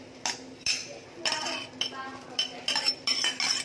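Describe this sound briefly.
A ceramic plate and a metal ladle clinking and tapping against a stainless-steel stockpot as goji berries are tipped in and stirred.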